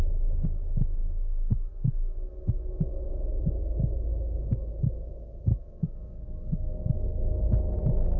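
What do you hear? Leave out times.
A low droning hum with steady held tones, under a regular low pulse like a heartbeat: an eerie added soundtrack.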